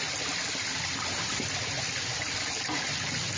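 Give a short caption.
Small shallow stream trickling steadily over rocks.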